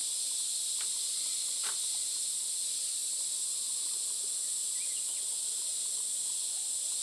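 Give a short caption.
Steady high-pitched insect chorus.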